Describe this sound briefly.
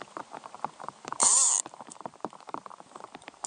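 Fly reel's click-and-pawl ratchet buzzing in bursts as line runs through it while a hooked Atlantic salmon is played.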